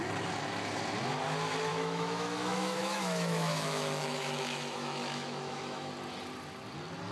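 Two junior dragsters launching side by side and accelerating down the drag strip. Their engines climb in pitch for about three seconds, then drop and run on at a lower, steadier pitch as they go past and away. About a second before the end, an engine rises in pitch again.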